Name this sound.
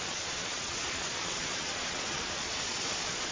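static noise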